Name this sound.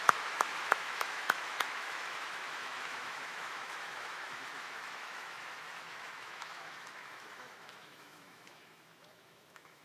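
applause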